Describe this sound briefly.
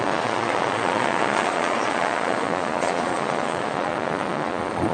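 Road traffic on a wide multi-lane road: cars and trucks driving up and pulling in.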